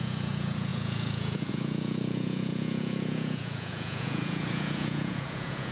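Road traffic: small motorbike engines passing close by, one after another, over a steady traffic hum.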